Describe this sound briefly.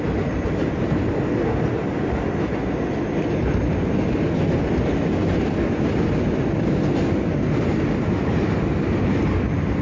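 R142A subway train heard from inside the car while running between stations: steady wheel-and-rail noise.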